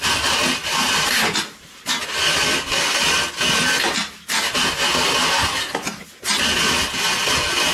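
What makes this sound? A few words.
sewing machine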